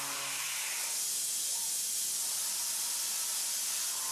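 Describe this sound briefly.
Milling cutter cutting metal in a milling machine.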